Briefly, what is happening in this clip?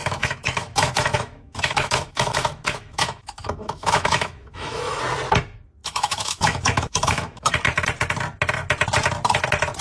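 Lipstick and lip gloss tubes clicking and clattering against a clear acrylic organizer as they are set into its compartments. The taps come in quick, dense runs with a few brief pauses.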